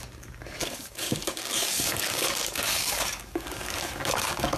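Plastic and paper packaging crinkling as items are handled and lifted out of a cardboard box, starting about a second in and easing off later.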